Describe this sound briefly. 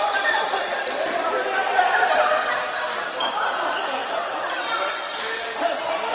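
Futsal play in a large, echoing sports hall: players' voices calling out, sharp ball kicks and bounces, and short high squeaks of shoes on the wooden floor.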